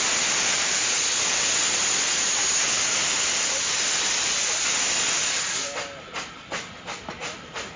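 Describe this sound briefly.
Steam locomotive L&B No. 762 Lyn moving off with its cylinder drain cocks open, a loud steady hiss of escaping steam.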